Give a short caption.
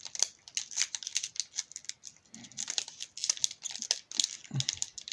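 The foil wrapper of a Pokémon trading card booster pack being torn open and crinkled by hand.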